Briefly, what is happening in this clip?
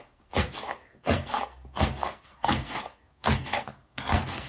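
Kitchen knife slicing a red pepper into rings on a plastic cutting board.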